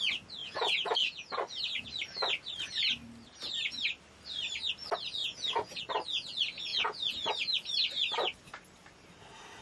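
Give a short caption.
Chickens calling.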